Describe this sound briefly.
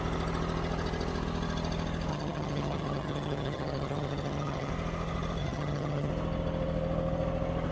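Diesel engine of a Bobcat MT52 mini track loader idling steadily.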